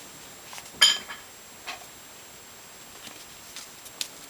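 A kitten's paws and claws tapping and scuffling on a hard floor as it pounces on a feather toy, with one sharp, ringing clink about a second in and a softer knock just after.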